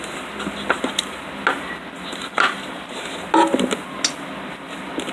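Hard-top slime being poked and handled in a metal-rimmed tin: a handful of sharp clicks and taps, the loudest a little past the middle, one followed by a short rattling crackle.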